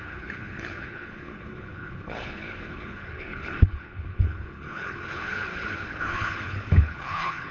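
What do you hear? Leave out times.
450-class racing quad ATV engines revving, their pitch rising and falling as the quads race around the dirt track.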